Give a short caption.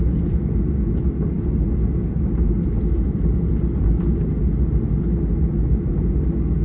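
Steady cabin noise inside a Boeing 737-800 airliner: the low rumble of its CFM56-7B turbofan engines and airflow.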